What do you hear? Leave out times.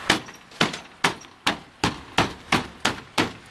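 Hand repeatedly striking a 1994 Toyota 4Runner tailgate's interior trim panel to seat its snap-in clips.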